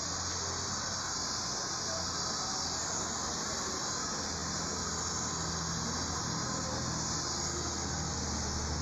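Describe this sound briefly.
Handheld hair dryer running steadily at close range during a blow-dry with a round brush: a constant rushing hiss over a low motor hum.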